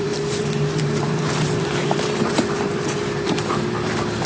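Ten-week-old Doberman Pinscher puppies scampering at play, their paws landing in scattered light taps.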